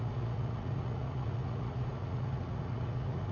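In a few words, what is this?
airbrush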